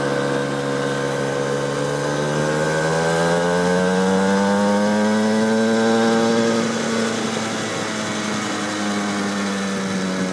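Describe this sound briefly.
A 50cc pit bike's small engine under way.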